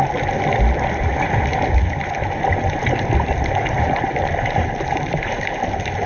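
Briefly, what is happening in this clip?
Muffled underwater noise from a camera held below the surface: water moving around the camera, with irregular low thumps.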